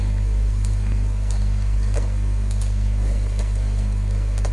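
Scattered, irregular clicks of a computer keyboard and mouse as text is repeatedly pasted into a document, over a steady low hum.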